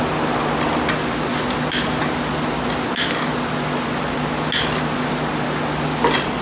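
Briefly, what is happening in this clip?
Farrier's steel hand tools working on a freshly shod horse hoof while the nails are clinched and rasped flush: a few separate sharp metallic clicks.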